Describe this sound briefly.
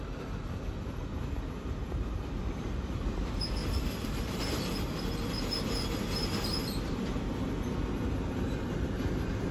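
TEP70BS diesel passenger locomotive approaching slowly, its engine and running gear making a steady low rumble that grows louder as it nears.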